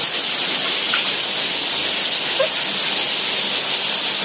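Steady rain falling on hard surfaces, an even hiss.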